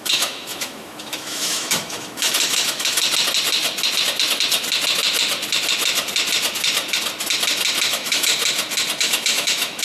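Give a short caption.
Fast typing on a keyboard: long runs of rapid key clicks broken by a few short pauses.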